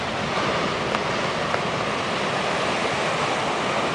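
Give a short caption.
Steady wash of sea waves breaking on a rocky shore.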